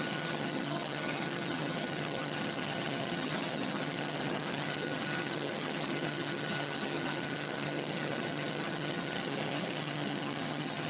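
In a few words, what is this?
printing press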